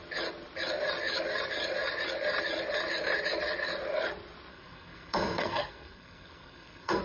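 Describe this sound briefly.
A metal spoon stirring vegetables and sauce in a stainless-steel pan.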